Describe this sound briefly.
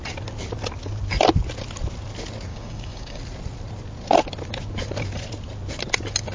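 Scattered clicks and knocks of hand wrenches working on the injectors and injector fuel lines of a VW 1.9 TDI engine.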